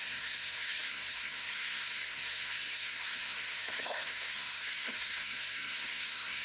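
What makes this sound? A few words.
hiss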